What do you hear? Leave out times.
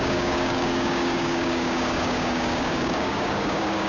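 Stock car's V8 engine running at speed on an oval track, loud and steady, its pitch wavering up and down a little as it laps.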